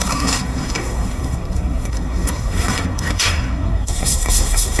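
Bicycle tyre being worked off its rim by hand: rubber scuffing and rustling, a sharp snap a little past halfway, then a few light ticks, over a steady low rumble.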